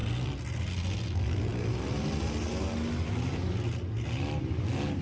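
Several demolition derby vehicles' engines running loud together, revving so that their pitch rises and falls repeatedly through the second half.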